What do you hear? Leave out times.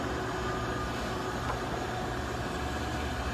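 Steady hum of machinery.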